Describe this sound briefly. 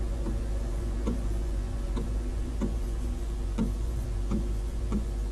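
Stylus tapping and clicking against an interactive touchscreen board while writing, about nine faint, irregular ticks, over a steady low electrical hum.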